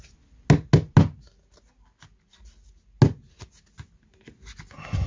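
Knocks on a tabletop while trading cards are handled: three quick knocks about half a second in, a single knock a little later, then a rustling, shuffling noise of cards being handled near the end.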